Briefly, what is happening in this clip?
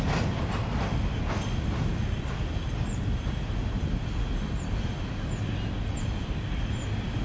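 Loaded coal train's hopper cars rolling slowly across a river bridge: a steady rumble with wheels clicking over rail joints.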